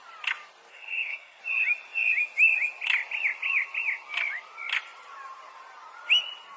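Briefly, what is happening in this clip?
Stonechat calling: short whistled notes mixed with hard, dry clicks.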